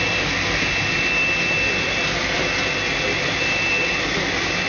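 Rotary glass-bottle wine filling machine running: a steady loud machine hiss with a thin high whine that fades in and out.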